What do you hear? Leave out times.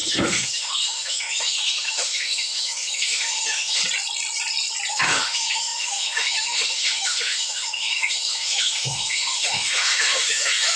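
Oil sizzling steadily in a frying pan as food fries, with a few sharp knocks of a spatula against the pan.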